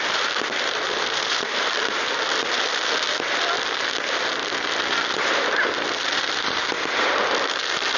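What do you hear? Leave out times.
Aerial fireworks display: sharp bangs of bursting shells over continuous crackling.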